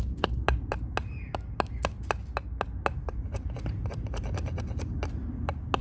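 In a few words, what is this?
knife chopping wood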